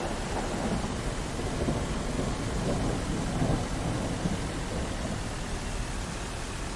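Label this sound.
thunderstorm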